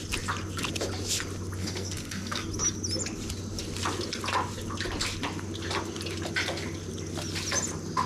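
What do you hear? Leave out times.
Scattered clicks and taps of a small crappie being handled and unhooked, over a steady low hum.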